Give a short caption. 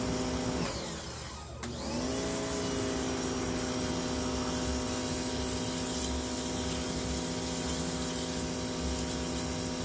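Sun Joe SPX3000 electric pressure washer running steadily with a high motor whine as it drives water through a sewer jetter hose.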